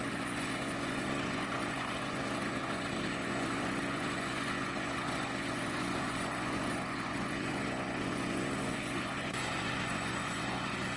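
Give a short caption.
Westland Wasp HAS Mk.1 helicopter running on the ground with its main rotor turning. Its Rolls-Royce Nimbus turboshaft gives a steady, unchanging whine over the rotor noise.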